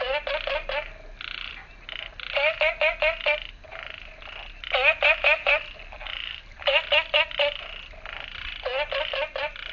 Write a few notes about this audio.
Small ecological pool, All kinds of frogs chirping